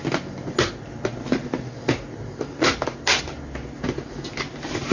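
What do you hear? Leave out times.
Tupperware Power Chef pull-cord chopper being worked to mix butter and oats: each pull of the cord spins the blades in the plastic bowl with a zipping rattle.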